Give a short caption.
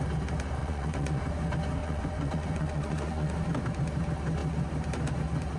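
Rail motorcar (track speeder) engine running steadily as it travels along the track, a loud, even drone with a few faint clicks.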